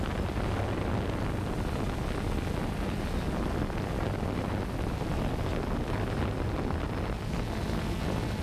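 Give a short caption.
DJI Phantom 2 quadcopter's motors and propellers droning steadily, heard from the GoPro camera hanging under it, with wind rushing over the microphone.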